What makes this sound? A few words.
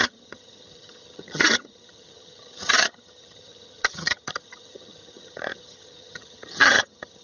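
cordless drill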